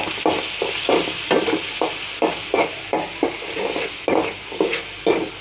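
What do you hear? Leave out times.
Prawns and chilli powder sizzling steadily in hot oil in a metal karai.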